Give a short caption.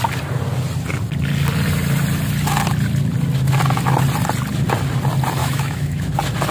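Hands sloshing in a basin of water and lifting out a soaked concrete cake, water trickling and pouring off it, with scattered small crackles and knocks as wet grit crumbles away.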